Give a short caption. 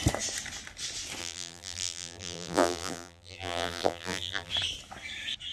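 Clear plastic bag crinkling and nylon stuff sacks rustling as they are handled and moved about inside a cardboard box, with a few light knocks.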